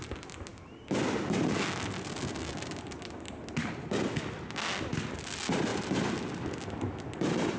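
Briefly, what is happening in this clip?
Aerial fireworks shells bursting one after another.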